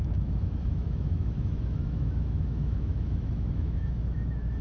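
Steady low rumble of a moving vehicle, engine and road noise heard from inside the vehicle as it drives along.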